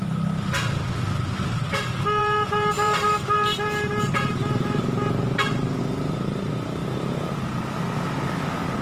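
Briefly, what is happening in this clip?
Motorcycle engine and surrounding city traffic, a steady rumble from riding among many other motorcycles.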